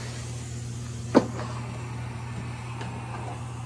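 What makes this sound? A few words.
steam mop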